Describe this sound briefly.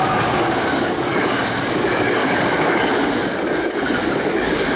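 New Jersey Transit push-pull commuter train with a PL42AC diesel locomotive passing at speed.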